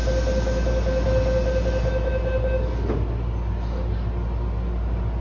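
MTR M-train saloon doors closing: a steady door-closing warning tone for about three seconds, then the doors thud shut. A steady low hum from the train's equipment runs underneath.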